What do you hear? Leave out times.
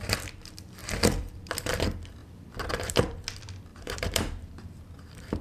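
A santoku knife chopping dark chocolate wafers on a wooden cutting board.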